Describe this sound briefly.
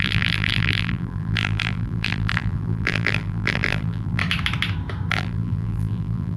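Typing on a Morgan65 custom mechanical keyboard with lubed Holy Panda tactile switches and GMK doubleshot ABS keycaps.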